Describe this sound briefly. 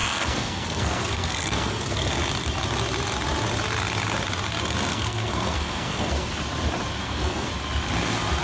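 Monster truck engine revving hard and dropping back, its pitch rising and falling over and over as the truck drives and lifts its front wheels.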